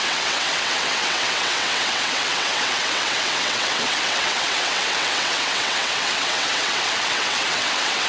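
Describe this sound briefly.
A river rushing steadily: an even, unbroken hiss of running water.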